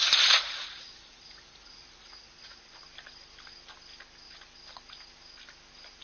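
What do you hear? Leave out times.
African elephant drinking.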